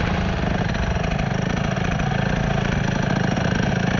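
Stihl chainsaw engine running steadily with a fast, even buzz.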